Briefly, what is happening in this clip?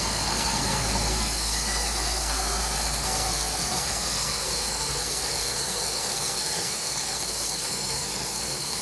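Sawmill saw running and cutting through a log as it is fed past the blade on a hand-pushed carriage. It makes a loud, steady machine noise with a strong hiss.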